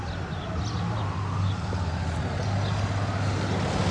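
Motor traffic engine noise, with a motorcycle riding closer: a steady low engine hum that grows louder toward the end. A faint tone higher up slowly slides down and back up.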